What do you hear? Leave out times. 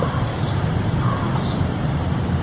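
Crows cawing outdoors.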